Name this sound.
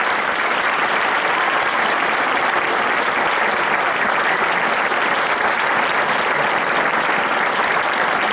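applause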